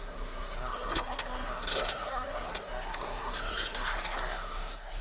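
A few sharp metallic knocks, about a second and two seconds in, from a brass bush being reclamped in a lathe chuck. Behind them runs a steady background of engine noise with wavering, gliding tones.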